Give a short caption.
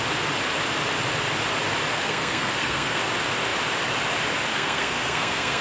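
Steady rain falling, a constant even hiss with no let-up.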